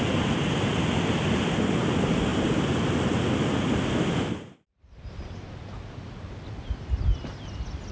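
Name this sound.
outdoor ambience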